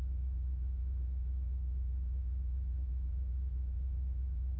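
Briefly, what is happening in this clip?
Competition 4x4 winch truck's engine idling steadily, heard from inside the cab as a constant low-pitched drone that does not rise or fall.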